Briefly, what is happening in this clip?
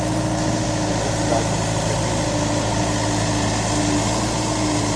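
Mini excavator's engine running steadily with a constant hum while the bucket digs into soil.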